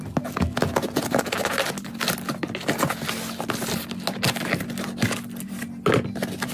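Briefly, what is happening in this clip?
Cardboard shipping box being cut and torn open by hand: a run of scrapes, rips and crinkles of cardboard and packing tape.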